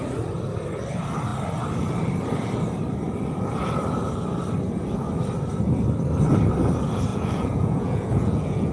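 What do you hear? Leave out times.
Heavy engine-driven machinery running steadily under load while shaving down an asphalt speed bump.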